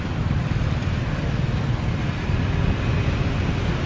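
Steady low outdoor rumble of background noise, with no distinct calls or knocks.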